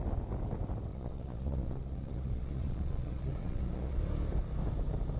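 Benelli TNT 25 motorcycle being ridden at low road speed: wind buffeting the microphone over the steady running of its single-cylinder engine.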